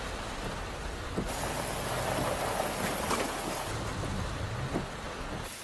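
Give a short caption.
Heavy rain pouring down with thunder.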